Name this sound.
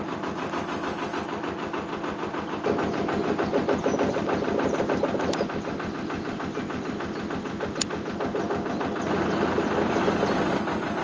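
boat engine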